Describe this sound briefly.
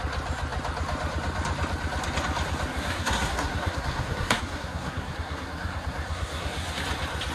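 Diesel engine of a three-wheeled công nông dump truck running with a steady fast chug while its hydraulic tipper raises the loaded bed.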